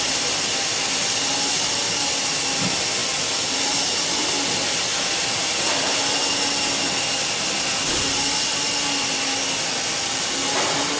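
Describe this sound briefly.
Steady hissing with a faint whine from the robot's telescoping-leg mechanism as the legs retract and the body lowers.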